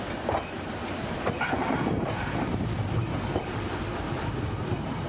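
Class 141 Pacer railbus passing close by at low speed: its underfloor diesel engine running, with its wheels clicking now and then over rail joints.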